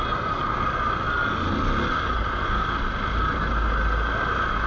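A motorcycle running steadily at low speed, engine hum mixed with road and wind noise, heard from a camera mounted on the bike.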